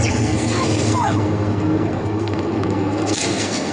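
Macaques giving short, high squeaks that fall in pitch, several in the first second and a half, over a steady low hum.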